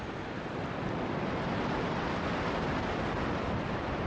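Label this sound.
wind noise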